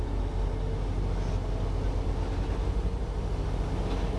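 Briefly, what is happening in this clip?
A truck's engine and road noise heard inside the cab while it cruises in traffic, a steady low drone.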